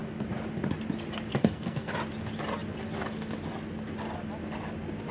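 A horse's hooves cantering on sand footing, a run of uneven thuds, with one sharp knock about a second in. A steady low hum runs underneath.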